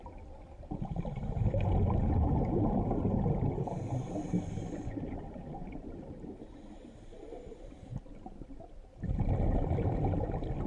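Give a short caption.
Scuba diver breathing through a regulator underwater.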